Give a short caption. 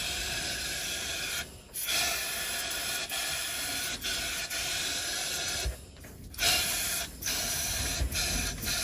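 Air hissing from a powder coating gun spraying powder: two long steady blasts.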